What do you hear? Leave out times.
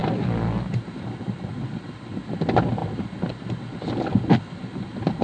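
Car cabin noise while stopped in the rain.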